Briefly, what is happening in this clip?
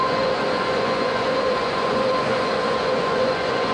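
Electric commuter train moving slowly along the tracks, a steady running hum with several constant electrical whine tones.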